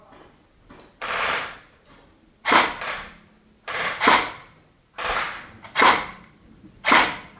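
Airsoft guns firing single shots: four sharp cracks over the last five seconds, a second or more apart, mixed with short hissing bursts.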